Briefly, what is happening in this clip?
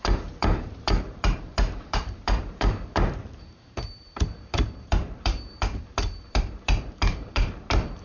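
Hand axe chopping a green black walnut ladle blank against a wooden chopping block.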